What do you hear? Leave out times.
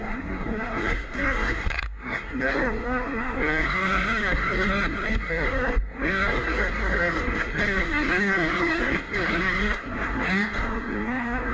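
KTM EXC enduro motorcycle engine revving up and down as it is ridden hard over a trail, with wind rumble on the microphone.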